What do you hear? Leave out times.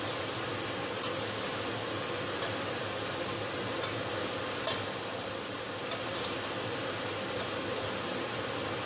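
Thick chili sambal frying and bubbling in oil in a metal wok, a steady sizzle, with a few sharp clacks of a metal spatula against the pan as it is stirred.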